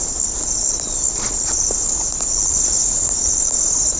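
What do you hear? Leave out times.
Steady high-pitched chorus of insects, with scattered light crackles of bare feet moving over dry straw and grass.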